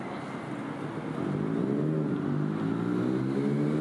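Motor vehicle engine accelerating over street noise: from about one and a half seconds in its pitch dips briefly, then rises steadily as it gets louder.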